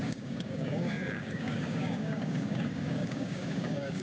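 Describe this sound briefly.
Indistinct voices of several people talking over one another, above a steady low engine hum, with scattered short clicks and knocks.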